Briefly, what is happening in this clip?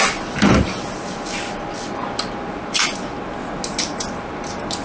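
Small clicks and taps of metal tweezers and fingers handling a laptop's display flex cable on a workbench.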